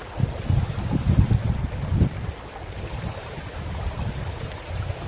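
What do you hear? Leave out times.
Shallow stream running over stones with a steady rushing and rippling of water.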